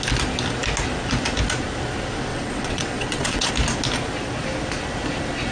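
Computer keyboard keys clicking as a volume name is typed, in two quick runs of keystrokes with a pause of about a second between them.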